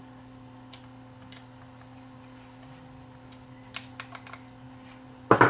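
Small scattered clicks and ticks of screws and a screwdriver on a cassette deck's steel capstan-motor bracket as the motor is screwed back on. A louder, brief sound comes near the end.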